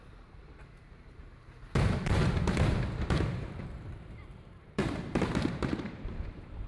Lishan St., Taipei City - Distance came the sound of fireworks
Distance came the sound of fireworks, Traffic Sound
Please turn up the volume a little. Binaural recordings, Sony PCM D100+ Soundman OKM II
Taipei City, Taiwan, 12 April 2014